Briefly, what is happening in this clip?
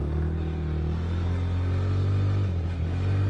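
Small quad bike's engine running steadily as the ATV rides off, its pitch shifting a little.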